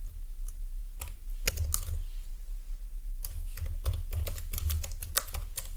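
Computer keyboard typing: faint, irregular key clicks as an address is typed out.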